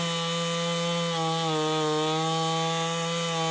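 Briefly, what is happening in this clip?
Jonsered 49SP two-stroke chainsaw with an 18-inch bar running flat out while cutting tamarack.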